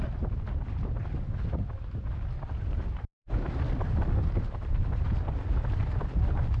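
Loud wind rumble buffeting the microphone, with a short dropout about three seconds in.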